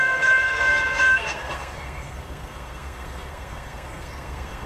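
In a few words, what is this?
train horn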